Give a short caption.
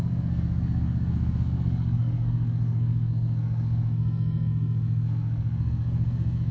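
A Corvette C3's V8 engine running steadily as the car drives along, heard from inside the car.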